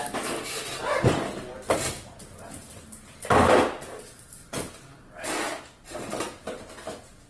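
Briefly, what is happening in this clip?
Cardboard card boxes and plastic wrapping being handled on a table: scattered knocks and rustling.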